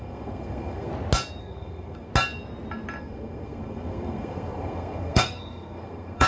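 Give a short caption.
Hand hammer striking a red-hot rail spike on a steel anvil, each blow ringing with a few clear metallic tones.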